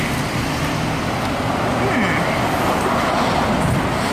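Steady street traffic noise, with a brief sharp click right at the start.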